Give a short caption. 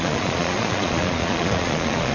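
The Nenana River, a wide glacier-fed river, rushing steadily over its stony bed.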